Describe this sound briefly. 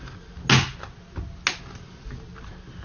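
Plastic clips of the Acer Aspire ES1-132 netbook's bottom case snapping into place as the case is pressed down.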